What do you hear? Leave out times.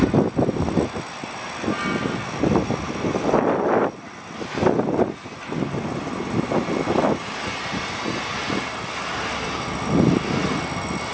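An engine running steadily, with irregular louder swells.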